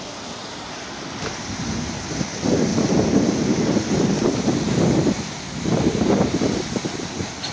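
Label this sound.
thunder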